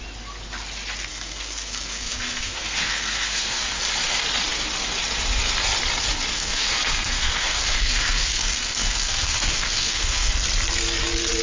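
A crackling, rain-like hiss that grows louder, joined by a deep low rumble about halfway through.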